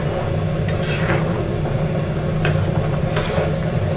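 A ladle stirring boiled green chickpeas in a pot, with about three light clinks against the pot over a steady low hum.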